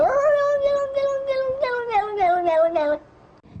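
A domestic cat giving one long, drawn-out meow of about three seconds, steady at first and then sliding slowly down in pitch before it stops.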